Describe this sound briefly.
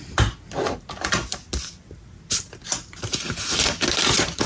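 Paper banknotes rustling and crinkling as they are pulled out of cash envelopes and sorted by hand, with irregular light clicks and taps.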